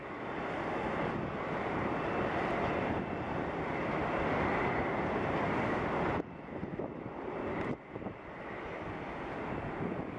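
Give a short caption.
Jet engines of a Boeing 737 at takeoff power during the takeoff roll and climb-out, a loud steady rushing noise. It drops or jumps in level suddenly several times where takes are cut together.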